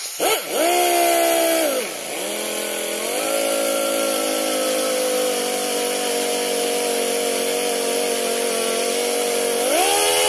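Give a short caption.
Cordless drill motor whining as it spins a Teflon pulley, its pitch rising and dipping a few times before it settles.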